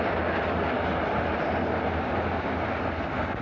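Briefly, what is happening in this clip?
A diesel locomotive and its train rumble steadily as they pull away, slowly fading.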